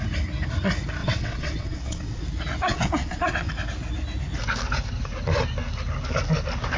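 Dogs breathing and sniffing close by: clusters of short, breathy puffs, the loudest a quick run of them about two and a half seconds in.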